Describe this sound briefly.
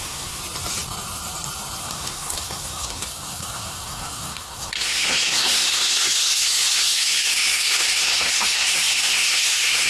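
A block of frozen macaroni and cheese frying in grease in a nonstick pan, sizzling steadily.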